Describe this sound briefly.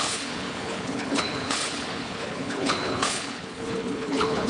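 Horizontal roll-film pouch-forming and sealing machine with zipper running in its cycle.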